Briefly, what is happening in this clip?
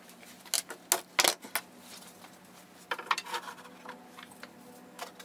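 Wooden 1x2 rails and a bar clamp being handled on a plywood panel: scattered knocks, clicks and scrapes.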